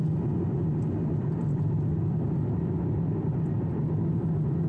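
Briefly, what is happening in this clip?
Airliner cabin noise at cruise: a steady, constant low roar of jet engines and airflow heard from inside the cabin.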